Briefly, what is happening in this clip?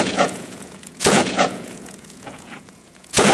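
AK-47 rifle firing 7.62×39 rounds in slow semi-automatic fire.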